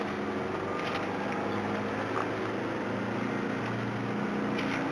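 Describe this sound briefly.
Steady road and engine noise inside the cabin of a moving passenger van.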